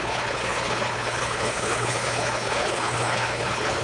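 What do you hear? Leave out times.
Foley Belsaw Sharp-All knife grinder's motor and wheel running with a steady hum.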